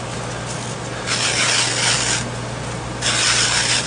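Leather being sliced into lace as it is drawn past a knife blade set in a grooved willow stick: two stretches of dry rasping as the lace is pulled through under steady pressure, over a steady low hum.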